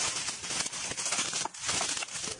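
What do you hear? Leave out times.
Loud, continuous crackling and rustling noise made of many close irregular clicks, dipping briefly a few times.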